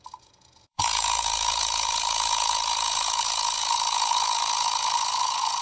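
Bicycle chain spinning: a fast, dense, steady rattle that starts suddenly about a second in, after a few faint clicks.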